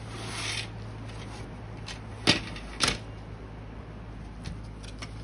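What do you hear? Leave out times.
Hard plastic clicks and knocks from the frame and roller of an HP CR278A printhead cleaning cassette being handled, with the rustle of its used cleaning cloth being pulled through.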